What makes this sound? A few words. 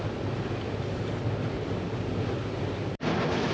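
boat wind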